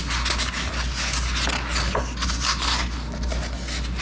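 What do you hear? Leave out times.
Paper pages of a book being turned one after another by hand, rustling and flapping with many short, crisp crackles. A steady low hum runs underneath.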